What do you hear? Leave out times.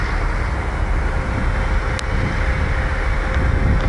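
Steady low rumble of heavy construction machinery across a building site.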